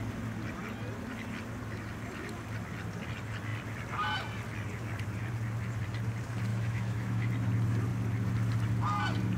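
Two short honking calls from waterfowl, about five seconds apart, over a steady low hum that grows louder in the second half.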